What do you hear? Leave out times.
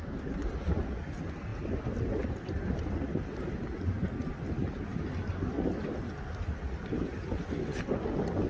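Several outboard motors idling at low speed as the boat moves off slowly, a steady low rumble, with wind buffeting the microphone.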